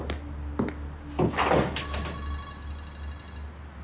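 A door being opened and shut: a few light clicks, then a louder thunk about one and a half seconds in.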